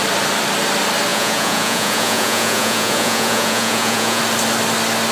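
Olive oil mill machinery running: a steady mechanical hum with a low, even tone underneath.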